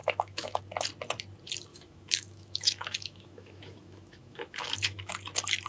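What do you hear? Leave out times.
A person eating seafood boil up close: irregular biting, crunching and chewing, with louder runs of crunching at intervals.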